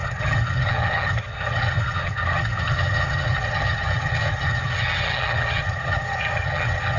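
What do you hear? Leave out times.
Side-by-side UTV engine running as it drives along a dirt trail, heard from inside the open cab, its pitch rising and falling with the throttle.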